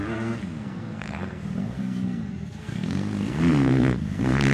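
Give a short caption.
Dirt bike engines revving up and down around a motocross track, pitch rising and falling with the throttle.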